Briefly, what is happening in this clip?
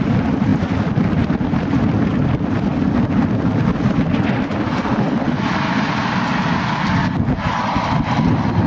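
Wind buffeting the microphone: a steady low rumble with no break.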